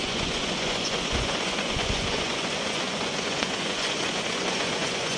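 A steady, even hiss of water from the Chorad river running in flood.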